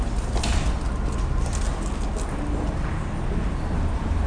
Maisons-Laffitte, France - Maisons-Laffitte station
Maisons-Laffite RER A station, early on the morning. People are going to work in Paris.